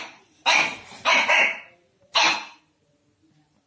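Pug puppy barking: about five short barks in quick succession over the first two and a half seconds, then stopping.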